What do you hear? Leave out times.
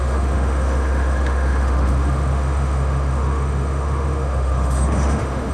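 Small crawler bulldozer's diesel engine running steadily while it pushes gravel.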